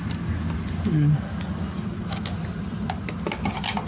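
Scattered small clicks and taps of hard plastic as a toy RC jeep's battery cover is pushed into place and the toy is handled.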